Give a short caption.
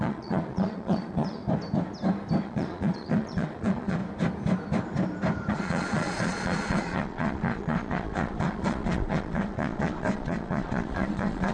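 GWR 4500 class 'Small Prairie' tank locomotive no. 4566 pulling away with a train, chuffing.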